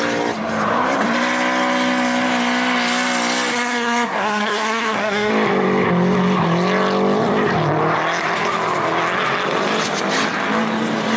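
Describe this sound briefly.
Nissan S-chassis drift car sliding: the engine revs high and bounces up and down with the throttle while the rear tyres squeal and skid.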